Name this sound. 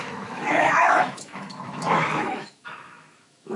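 dog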